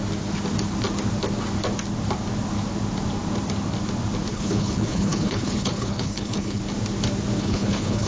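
Light, irregular taps and clicks of a cat's paws and claws striking a mirror as it swats at its reflection, over a steady low hum.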